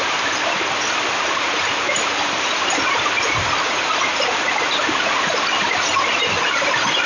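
Rain falling steadily: a faint, even hiss with scattered small drop ticks.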